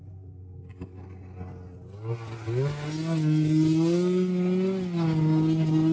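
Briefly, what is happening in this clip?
Snowmobile engine of a 2005 Arctic Cat Sabercat running low and fairly quiet.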